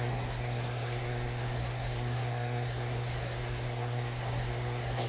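Steady hum and fan-like rushing noise of running grow-room equipment, with a low drone underneath. Two short clicks near the end.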